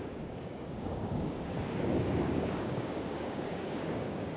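Steady rushing noise like breaking surf, growing a little louder about a second in and cutting off suddenly near the end.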